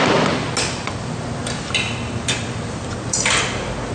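Handling noises from work on a line striper's gun arm: a short rustle or scrape at the start, a few sharp clicks, and another brief rustle near the end.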